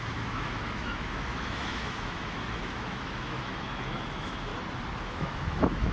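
City street ambience: a steady hum of road traffic from the cars passing alongside. A few low thumps on the microphone come near the end.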